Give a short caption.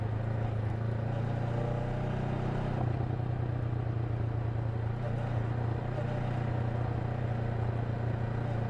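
Honda Rebel 500's parallel-twin engine running steadily while riding, with a low, even exhaust note.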